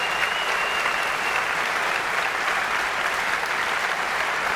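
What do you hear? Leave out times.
Large concert audience applauding: the clapping breaks out all at once and holds steady and dense throughout, with a few faint voices rising briefly above it.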